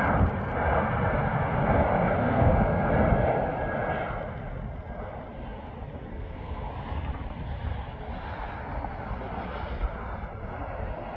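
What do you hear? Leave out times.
Jet airliner passing close by as it comes in to land.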